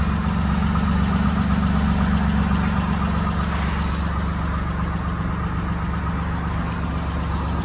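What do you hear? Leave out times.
Alfa Romeo Stelvio Quadrifoglio's 2.9-litre twin-turbo V6 idling steadily, heard from the cabin with the door open.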